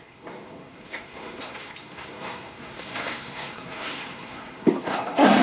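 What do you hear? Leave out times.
Stanley knife cutting vinyl flooring, with scraping and rubbing as the sheet is worked.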